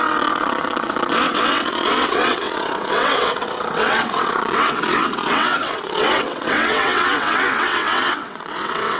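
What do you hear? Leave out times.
Toyan FS-L200 two-cylinder four-stroke nitro model engine in an RC crawler running and revving, its pitch rising and falling again and again as the throttle is worked.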